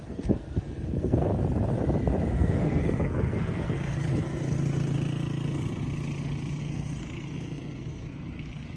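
A motor vehicle passing on the road, its engine and tyre rumble building about half a second in, with a steady engine hum, then fading away over the last few seconds.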